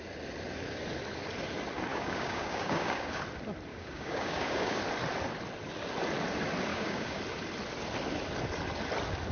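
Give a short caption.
Small sea waves washing over a rocky shoreline.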